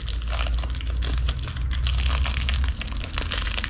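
Chocolate bar wrapper crinkling and crackling as it is twisted and torn open by hand.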